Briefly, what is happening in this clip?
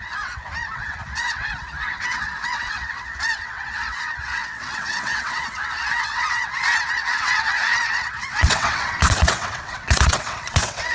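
A large flock of snow geese calling continuously in a dense honking chorus.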